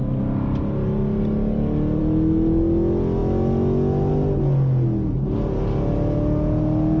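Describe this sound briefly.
Chevrolet Camaro engine breathing through Speed Engineering long-tube headers, heard from inside the cabin, pulling hard at part throttle.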